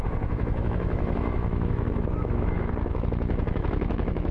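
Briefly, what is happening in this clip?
Two Bell UH-1H Huey helicopters flying past in formation, their two-bladed main rotors beating rapidly and steadily over their turbine engines.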